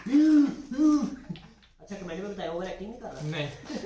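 People's voices: two drawn-out calls that rise and fall in pitch in the first second and a half, then a short pause and talk.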